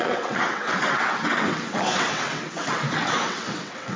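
Table tennis ball making a string of sharp clicks as it is hit and bounces, with faint voices behind.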